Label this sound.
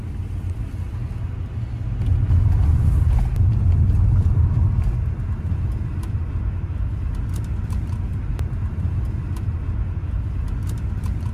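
car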